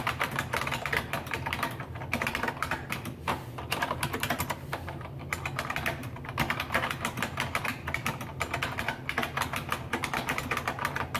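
Fast typing on a Unicomp Classic buckling-spring keyboard: a dense run of sharp key clicks, with a few brief pauses.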